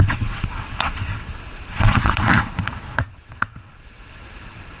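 Paddles stroking the water and knocking against the boat, sharp knocks and splashes about once a second, dying away after about three and a half seconds into a quiet hiss of water and wind.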